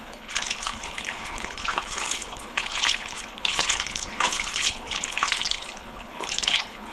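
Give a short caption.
Wooden chopsticks tossing and mixing noodles through thick black bean sauce in a bowl, making a dense run of wet, sticky squishing sounds.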